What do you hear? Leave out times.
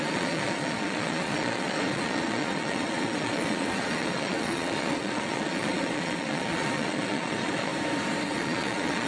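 Military transport aircraft in flight, heard from the cargo hold with the rear ramp open: a loud, steady engine drone with a few constant tones over a rush of air, unchanging throughout.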